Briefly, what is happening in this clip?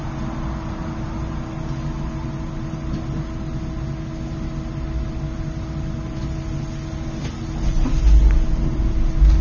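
Solaris Trollino II trolleybus standing still with a steady electric hum.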